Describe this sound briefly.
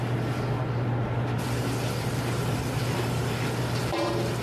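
Kitchen handling sounds: scattered knocks and clinks of dishes and utensils on a countertop.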